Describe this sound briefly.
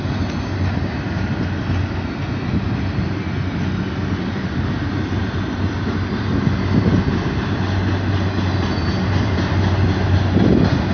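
BNSF double-stack intermodal cars rolling past at track side: a steady rumble of wheels on rail with occasional sharp knocks.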